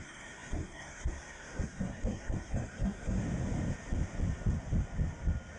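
Shockwave jet truck's Westinghouse J34 jet engines running on afterburner, firing a rapid series of loud low pops, about three or four a second, that stop near the end.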